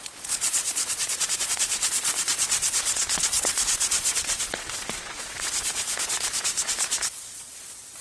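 Dry reed thatch rubbed and scraped by hand in quick, even strokes, about six a second, with two or three sharp snaps in the middle, like stiff stems cracking.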